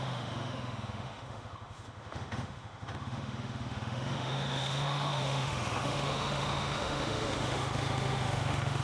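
ATV engine running while the quad pushes snow with a front plow. It dips, then rises to a louder stretch with a high whine in the middle, and eases off near the end.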